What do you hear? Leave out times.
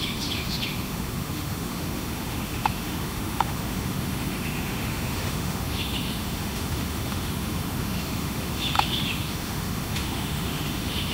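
Birds chirping in short, scattered phrases over a steady low background rumble, with a few faint clicks.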